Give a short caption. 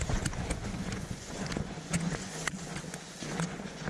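Footsteps of a person in chest waders trudging through marsh, a run of irregular steps with the low rush of wind on the microphone.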